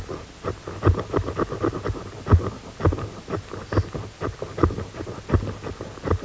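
Quick, irregular scraping strokes, about two to three a second, from a hand tool worked down into a dry tinder bundle on bark.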